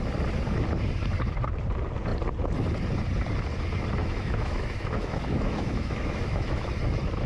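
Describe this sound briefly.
Mountain bike riding fast down a rocky trail: tyres rumbling and crunching over stones and roots, with wind buffeting the microphone and a few sharp knocks from the bike.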